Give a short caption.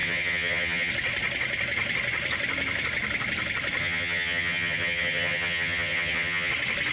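Small electric water pump motor running steadily, a continuous even hum with no change in speed.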